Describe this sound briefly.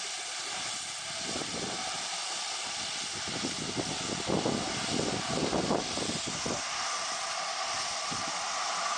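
Steady hiss of steam blowing from the open cylinder drain cocks of GWR 2-8-0 steam locomotive No. 3822 as it moves slowly.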